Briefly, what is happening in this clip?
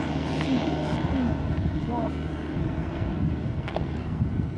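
Light tow plane's propeller engine running low.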